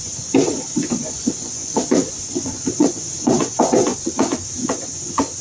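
Hand screwdriver turning the mounting screws of a 30 amp receptacle into its electrical box: a run of light, irregular clicks and scrapes, about three a second.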